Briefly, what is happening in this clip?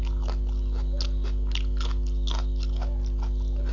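Close-miked chewing and wet mouth sounds of a person eating rice and mutton curry by hand, with crisp crunches of raw cucumber, over a steady electrical hum.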